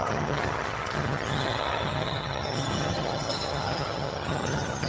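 Basketball game play: the ball bouncing on the court in repeated thuds, with sneakers squeaking on the floor, high and brief, about two to three seconds in.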